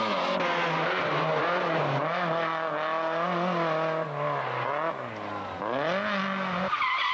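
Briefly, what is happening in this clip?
Rally cars (Peugeot 205s among them) driven hard through a special stage, their engines revving and dropping again and again as they shift gears and brake for corners.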